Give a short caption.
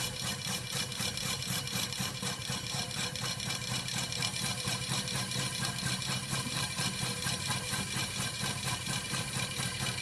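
Steam engine of a home-built live-steam Hornsby chain crawler model running, with a steady rhythmic beat over a hiss of steam.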